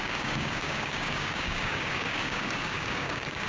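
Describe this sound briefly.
Steady rain falling, an even hiss with scattered drops ticking close by. A passing vehicle's engine fades out in the first moment.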